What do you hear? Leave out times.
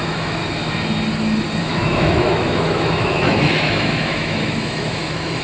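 WMT VMC1580L vertical machining center milling a clamped metal workpiece under flood coolant. The spindle and cutter run with a steady low hum under a hiss of cutting and coolant spray, without a break.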